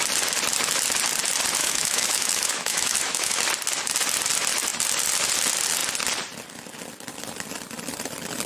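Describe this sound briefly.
Ground fountain fireworks spraying, a loud steady hiss thick with crackle.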